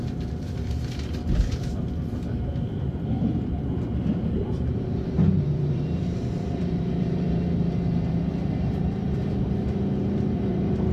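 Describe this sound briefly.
Inside a JR 8000 series electric train running at speed: steady rumble of wheels on rail.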